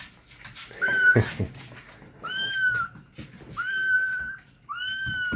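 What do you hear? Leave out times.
Young kittens meowing.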